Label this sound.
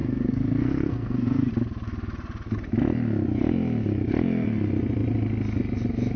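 motorcycle engine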